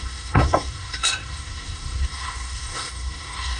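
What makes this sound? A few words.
stir-frying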